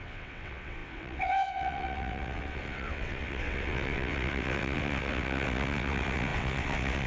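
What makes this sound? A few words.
steam locomotive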